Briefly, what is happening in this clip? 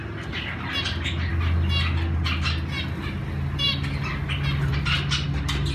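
A mixed aviary flock of zebra finches, cockatiels and budgerigars chirping and calling in many short, rapid notes and trills, with wing flaps as a finch flies past. A low steady hum runs underneath.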